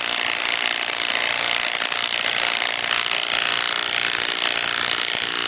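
Milwaukee M12 FUEL Stubby 1/2-inch impact wrench hammering steadily under load as it drives a 4-inch by 1/2-inch lag screw into solid wood without a pre-drilled hole. The sound cuts off abruptly near the end.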